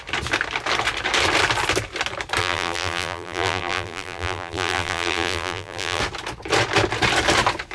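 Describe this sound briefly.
Plastic packaging crinkling and rustling in irregular bursts as it is handled and packed.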